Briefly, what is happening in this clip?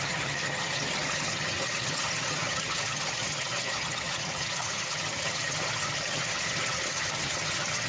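Chicken wings deep-frying in a pot of hot oil: a steady crackling sizzle.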